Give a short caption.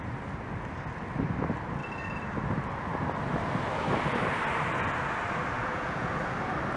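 Street traffic heard from a moving bicycle: steady wind on the microphone and road rumble.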